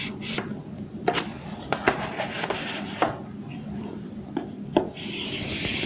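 A pen scratching across a writing surface in long drawn strokes, with light taps and clicks between the strokes, as lines of a geometry figure are drawn. The strokes come in three stretches: at the start, in the middle and near the end.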